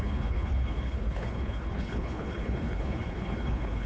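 Hong Kong MTR M-Train, a Metro-Cammell electric multiple unit, running with a steady low rumble and a faint steady high whine.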